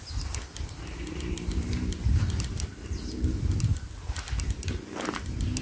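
Footsteps of someone walking on grassy ground, with a low, uneven wind rumble on the microphone.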